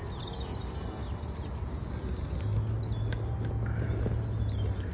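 Small songbirds singing and chirping in quick high notes over a low outdoor rumble, with a steady low hum coming in about halfway through and stopping shortly before the end.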